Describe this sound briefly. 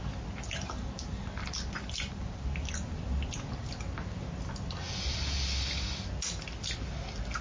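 Mouth sounds of a person sucking and biting on a hard lollipop ring candy.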